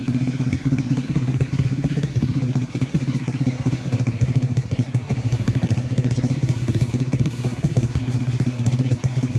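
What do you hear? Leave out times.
Freshly rebuilt Honda Astrea single-cylinder four-stroke engine.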